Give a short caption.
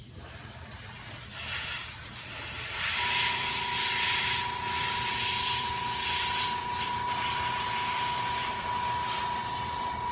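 Iwata airbrush hissing as it sprays paint, the hiss dipping briefly now and then as the trigger is eased.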